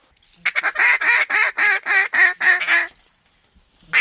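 Duck quacking: a fast run of about ten evenly spaced quacks lasting about two and a half seconds, then one louder single quack near the end.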